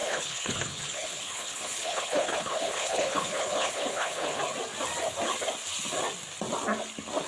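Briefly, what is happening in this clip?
Tomato, onion and garlic masala sizzling in oil in a metal wok on a low flame. A metal spoon stirs and scrapes through it, giving many small clicks against the pan over the steady sizzle.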